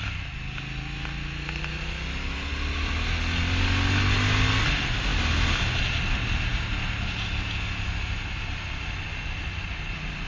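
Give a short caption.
Triumph Thruxton RS 1200cc parallel-twin engine heard from the saddle, accelerating hard.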